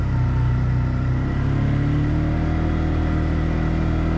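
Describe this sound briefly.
ODES 650 ATV engine running under way on a rough forest dirt track, its note rising and falling with the throttle. A steady high whine sits above it throughout.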